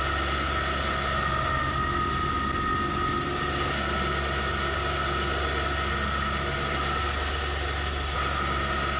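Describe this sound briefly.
John Deere 2025R compact tractor's three-cylinder diesel engine running steadily while driving a front-mounted 54-inch two-stage snow thrower through light snow, with a steady high-pitched whine over the engine.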